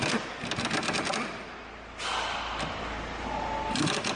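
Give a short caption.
A ratchet wrench clicking in quick runs of many even clicks, three runs in all, each starting with a knock, as bolts are turned.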